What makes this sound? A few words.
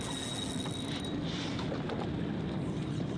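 fishing reel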